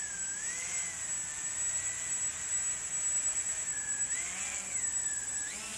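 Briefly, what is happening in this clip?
Walkera QR X350 Pro quadcopter's electric motors and propellers whining, the pitch swaying up and down as the throttle changes.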